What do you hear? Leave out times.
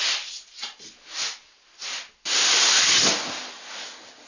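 A sleeping bag being unpacked and spread out by hand: a series of fabric rustles and swishes.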